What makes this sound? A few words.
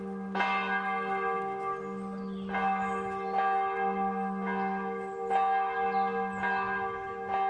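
church bell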